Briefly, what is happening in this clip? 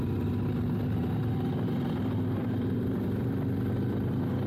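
Royal Enfield 650's parallel-twin engine running under way at a steady road speed.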